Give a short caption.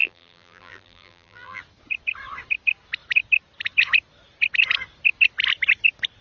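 Common quail calling: short, sharp chirping notes repeated in quick groups of two or three, over and over with brief pauses, with a few lower notes mixed in.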